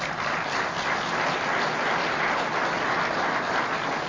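Audience applause, breaking out at once and holding steady as even, dense clapping.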